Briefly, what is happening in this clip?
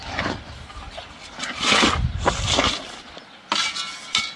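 Shovel scraping and scooping dry, stony soil in repeated bursts.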